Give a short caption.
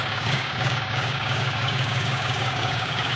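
John Deere tractor's diesel engine working hard to haul a brick-loaded trolley stuck in soft sand, hard enough that the front wheels lift off the ground.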